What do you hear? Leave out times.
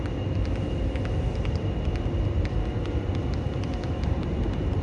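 A Class 156 diesel multiple unit approaching slowly over curved station track. Its diesel engines run with a steady rumble and a faint whine, with light clicking from the wheels, growing a little louder as it nears.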